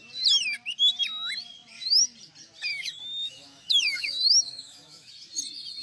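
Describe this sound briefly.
Oriental magpie-robin (kacer) singing without pause: a rapid run of varied whistles, glides and chirps.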